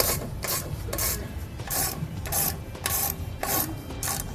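Hand socket ratchet tightening a trailer disc brake caliper's mounting bolt, giving a short burst of ratchet clicks on each back swing, about twice a second.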